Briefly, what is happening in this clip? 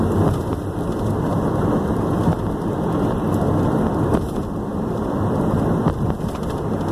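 Steady road and engine noise heard from inside a moving car, rising and falling gently.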